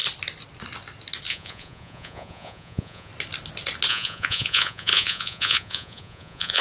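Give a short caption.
Foil wrapper of a Pokémon booster pack crinkling and tearing as it is ripped open by hand. The crackling comes in quick clusters.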